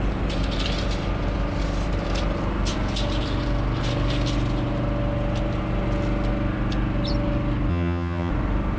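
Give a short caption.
Diesel engine of a Peterbilt semi truck idling steadily.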